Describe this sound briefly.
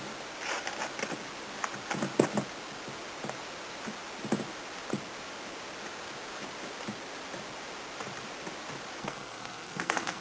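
Hands mixing and kneading pizza dough in a stainless steel bowl, working flour and warm water into a stiff dough: irregular soft taps and pats, a few sharper clicks, in no steady rhythm.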